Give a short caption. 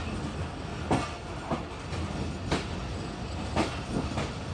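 ZCU-30 diesel-electric locomotive running into a station, heard from its own side: steady engine and running noise, with the wheels clicking irregularly over the rail joints.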